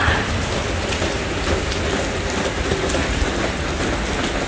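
Steady heavy rain, with water spilling off the roof tiles and landing in scattered faint drips.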